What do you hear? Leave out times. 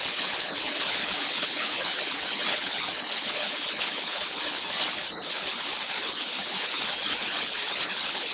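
Two router spindles of an AccTek AKM1325-2 double-spindle CNC router cutting grooves into a wooden board. The machine gives a steady, loud hissing whine.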